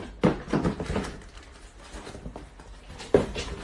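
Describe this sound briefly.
Cardboard boxes being handled and set down on a tiled floor: a string of short knocks and rustles.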